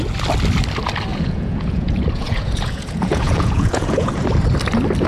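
Water splashing and sloshing as a hooked barracuda thrashes at the surface right beside a float tube, with many short sharp splashes over a steady low rumble of moving water.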